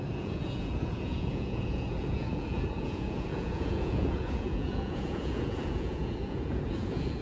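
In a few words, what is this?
subway train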